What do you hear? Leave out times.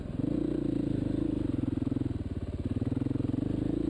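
Dirt bike engine close to the microphone.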